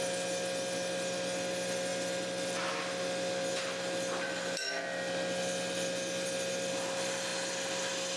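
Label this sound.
construction machinery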